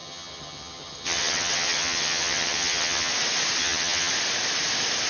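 Steady, loud hiss of rushing water that cuts in abruptly about a second in, after a quieter stretch.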